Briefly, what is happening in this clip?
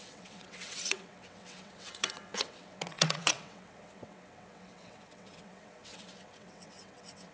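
Graphite pencil drawing on paper: scratchy strokes with a few louder taps and rustles of sheets being handled, over a faint steady hum.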